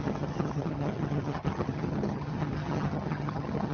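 Chevrolet Trailblazer driving along a dirt off-road trail: a steady rumble of tyres and drivetrain, with wind buffeting the microphone and a few faint small knocks.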